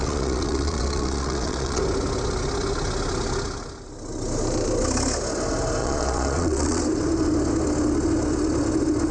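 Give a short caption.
Caterpillar D7 3T crawler dozer's diesel engine running steadily as the machine travels.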